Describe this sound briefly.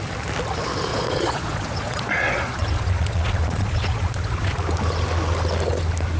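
Light taps and clatter of wooden utensils and food being handled around a pot of hot pot soup cooking over a wood fire, scattered through.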